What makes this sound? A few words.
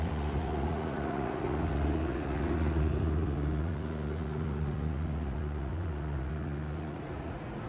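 road traffic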